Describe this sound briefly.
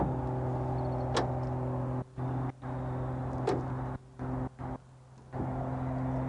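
A faint steady low hum with a few sharp clicks. The sound cuts out to silence several times for a moment.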